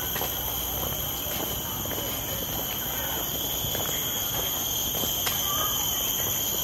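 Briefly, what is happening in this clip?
Steady chorus of insects in tropical garden vegetation: a continuous high-pitched buzz at several pitches at once, with faint scattered ticks and a few soft chirps.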